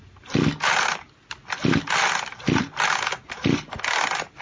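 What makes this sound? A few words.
chainsaw starter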